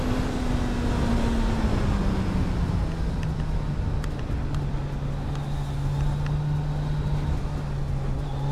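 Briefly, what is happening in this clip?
Kawasaki Z900's inline-four engine running as the bike is ridden slowly.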